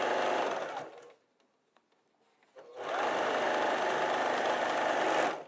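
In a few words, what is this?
sewing machine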